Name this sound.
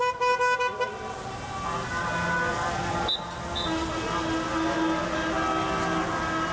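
car horn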